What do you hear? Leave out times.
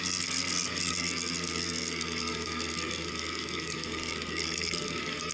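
Vehicle engine running at a steady cruising speed, with wind and road noise.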